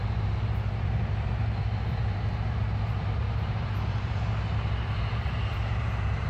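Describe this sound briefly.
New Holland combine harvester running steadily under load while harvesting wheat, a low engine hum.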